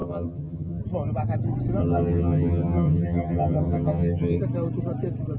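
Men's voices over the steady low hum of an engine running.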